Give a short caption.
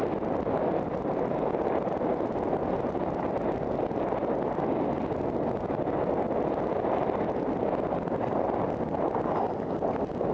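Wind buffeting a helmet-mounted action camera's microphone while a mountain bike rides downhill on a dirt trail: a steady, loud rushing with no let-up.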